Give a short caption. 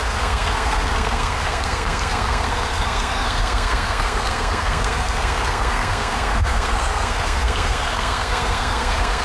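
Steady rain falling, an even hiss with a low rumble beneath.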